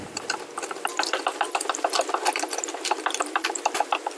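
Fine wet sandpaper rubbing over a plastic headlight lens, a quick, uneven run of short, faint scratching strokes.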